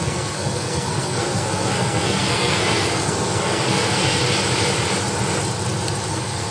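Pot of soup at a rolling boil: a steady bubbling rush, a little fuller in the middle.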